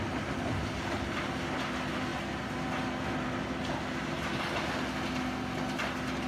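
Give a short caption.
High-reach demolition excavator working steadily, its engine and hydraulics giving a level hum, with scattered sharp cracks and knocks as its jaws break concrete.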